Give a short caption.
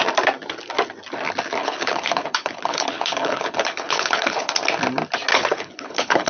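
Clear plastic packaging bag crinkling and crackling as hands pull and tear at it to work small plastic toy pieces out, a dense run of irregular crackles and clicks.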